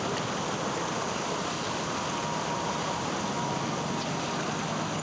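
Steady rushing of floodwater flowing across a street.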